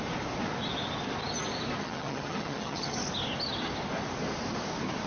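Railway coaches rolling steadily across a stone bridge, a continuous low rumble of wheels on track. A few short bird chirps sound over it in the first half.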